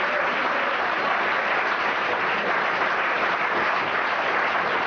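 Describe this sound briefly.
Live theatre audience applauding: steady, dense clapping from many hands.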